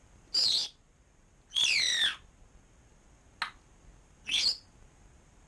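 African grey parrot giving loud whistled calls: three short calls, the middle and longest one a falling whistle about half a second long, with a brief click between the second and third.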